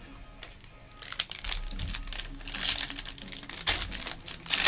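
Silver foil trading-card pack wrapper crinkling as hands work it open, a dense run of sharp crackles from about a second in.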